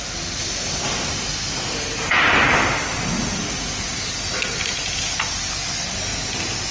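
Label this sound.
fork assembly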